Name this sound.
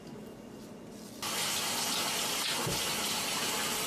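water tap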